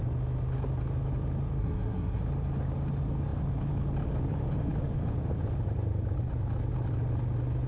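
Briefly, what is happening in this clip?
2001 Honda Recon 250 ATV's single-cylinder four-stroke engine running steadily as the quad rides along a dirt trail, a constant low drone.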